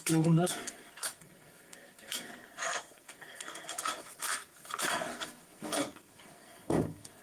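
Irregular clicks and knocks of metal parts being handled: aluminium and steel plates, one carrying a ball screw and its ball nut, shifted and set onto an aluminium-extrusion frame. One heavier, deeper knock near the end.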